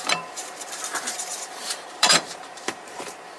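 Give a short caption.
Cookware clattering: irregular sharp knocks and clinks of utensils against metal pots and pans, over a steady faint hum.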